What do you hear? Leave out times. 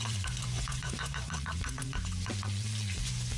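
Wooden pestle pounding and mashing chillies and garlic in a wooden mortar.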